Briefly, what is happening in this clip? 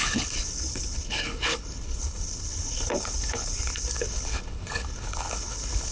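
A steady high-pitched insect chorus. A few short clicks and knocks sound over it.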